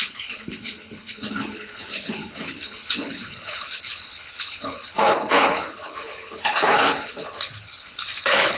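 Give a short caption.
Chicken tikki kababs shallow-frying in oil in a pan, a steady sizzle with fine crackling, cooking through on a low flame.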